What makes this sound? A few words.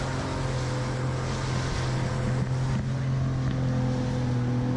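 outboard motor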